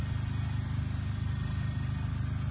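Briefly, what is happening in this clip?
A steady low rumble with a faint hum in it.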